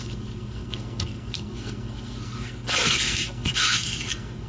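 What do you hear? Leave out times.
Gloved hands mixing raw chicken feet with sliced ginger and garlic: scattered brief crinkles of the plastic glove and soft rustles of the wet meat, over a faint steady low hum.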